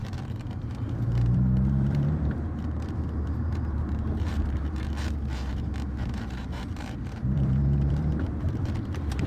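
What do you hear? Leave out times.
Steady engine and road drone inside a moving 2006 Fiat Punto 1.4 with its four-cylinder petrol engine.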